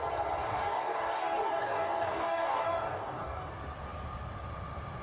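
CSX freight locomotive's air horn sounding a long blast, a chord of several steady notes that eases off about three seconds in, over the low rumble of the approaching train.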